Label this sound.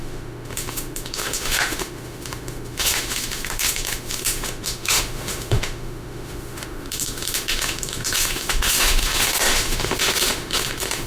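card pack wrapper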